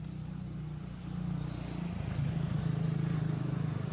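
A motor vehicle's engine running as it approaches and passes close by on the road. Its low note grows louder from about a second in and is loudest near the end.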